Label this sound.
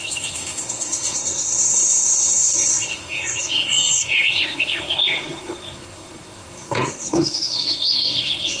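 birds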